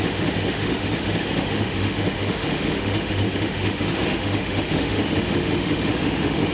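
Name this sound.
car engine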